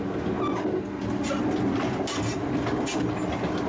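Electric local train running, heard from inside the front car: a steady low hum with several sharp clicks of the wheels over the rails.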